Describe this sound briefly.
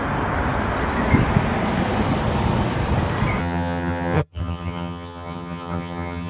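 Outdoor ambience.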